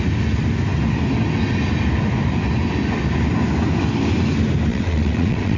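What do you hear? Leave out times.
Loaded freight train cars rolling past at speed close by: a steady, loud rumble of steel wheels on rail, with a faint high squeal wavering above it.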